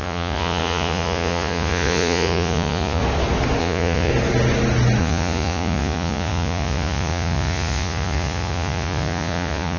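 Road traffic: cars driving past on a city street, a steady engine and tyre noise that swells about halfway through.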